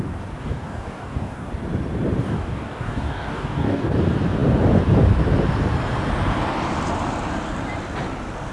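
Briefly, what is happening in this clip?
Street ambience.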